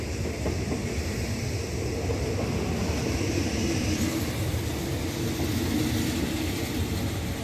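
State Railway of Thailand passenger coaches rolling past close by as the train arrives at the station, a steady loud rumble of steel wheels on the rails.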